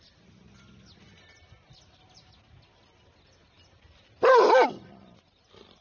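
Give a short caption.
Dog barking in short spaced-out bouts.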